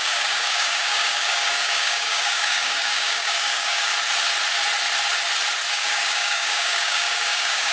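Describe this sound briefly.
Rubber/EVA splitting machine running steadily as it splits a rubber sheet: a constant high hiss with a few steady tones underneath.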